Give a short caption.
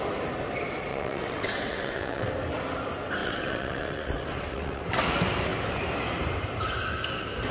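Badminton rally.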